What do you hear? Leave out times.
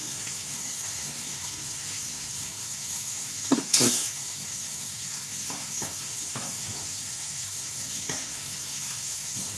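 A wooden spoon stirring rice in a stainless steel pot, with scattered short knocks and scrapes of the spoon against the pot over a steady hiss.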